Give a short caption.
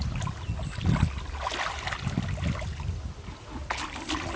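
Shallow muddy water splashing and sloshing as hands scoop and grope through it, in irregular small splashes.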